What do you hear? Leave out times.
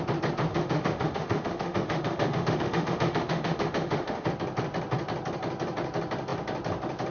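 CNY portable computerized embroidery machine stitching, its needle going up and down in a rapid, even run of clicks while the embroidery arm moves the hoop. The machine is running normally; the repair shop found no fault in it.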